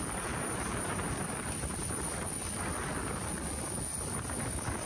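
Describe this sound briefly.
Steady loud roar of jet aircraft on an airport apron, with a constant high whine running through it.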